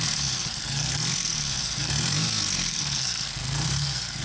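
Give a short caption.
Triumph 3TA's 350cc parallel-twin engine running shortly after a cold start, still warming up. It idles steadily.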